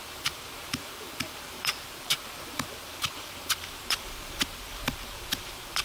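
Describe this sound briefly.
Pestle pounding red chili peppers in a stone mortar.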